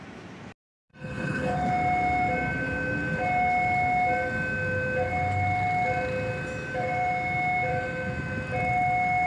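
Railway level-crossing warning alarm sounding a steady two-tone hi-lo signal, switching pitch about once a second, warning that a train is approaching. Road traffic runs underneath it.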